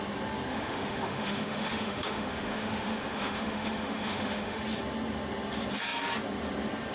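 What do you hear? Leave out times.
Light clicks and taps of raw chicken drumsticks being slotted onto a stainless steel wire drumstick rack and handled in a metal pan.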